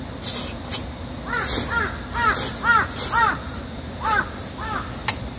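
A bird calling about seven times in quick succession, each call rising and falling in pitch, followed by a sharp click.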